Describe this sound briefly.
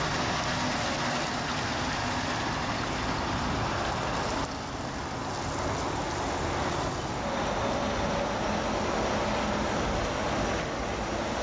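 Heavy truck diesel engines running as the trucks move slowly past.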